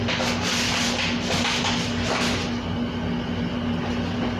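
A steady kitchen-appliance hum at one pitch, with soft rustling and scraping for the first couple of seconds that stops before the midpoint.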